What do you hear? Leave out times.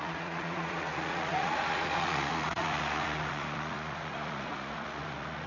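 Street traffic: a motor vehicle running nearby with a steady low hum over the road noise of passing cars.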